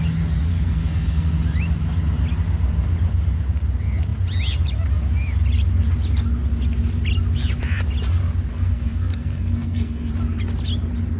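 A steady low rumble under short, scattered chirps and squawks from a flock of Javan mynas (jalak kebo) feeding on the ground. The calls come thickest from about three and a half seconds in.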